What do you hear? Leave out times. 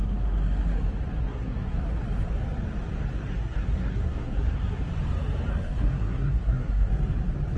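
Busy city street traffic.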